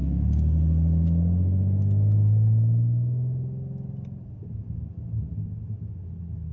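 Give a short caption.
Nissan 350Z's 3.5-litre V6, heard from inside the cabin, pulling hard through the gears. The engine note climbs as it revs, drops back at each gear change and climbs again.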